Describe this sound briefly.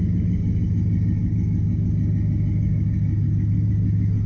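LS-swapped Chevrolet pickup's Vortec V8 idling steadily through a makeshift exhaust of stock manifolds, an off-road Y-pipe and a muffler. It is not quiet by any means, but tolerable.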